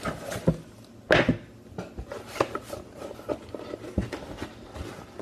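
Cardboard box being handled as its contents are taken out: scattered taps, knocks and rustles of cardboard and packed items, with one sharper knock about a second in.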